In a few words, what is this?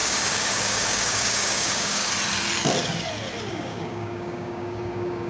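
power drill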